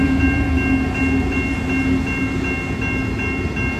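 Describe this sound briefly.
Heavy iron ore train rolling past.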